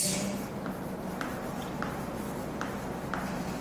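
Chalk writing on a chalkboard: a few faint, sharp taps and short strokes as a word is written out.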